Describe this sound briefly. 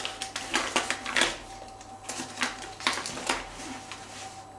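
Makeup items and containers being handled and rummaged through: irregular clicks, taps and small clatters, over a faint steady tone.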